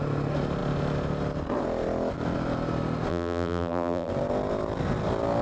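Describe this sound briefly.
KTM 690 SMC R supermoto's single-cylinder engine under way, heard from a microphone inside the rider's helmet over wind noise.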